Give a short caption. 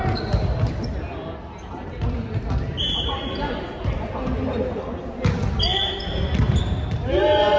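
Volleyball players' voices calling out on the court, with repeated thuds of the ball bouncing and being struck on the hardwood gym floor.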